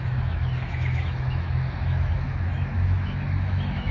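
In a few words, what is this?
engine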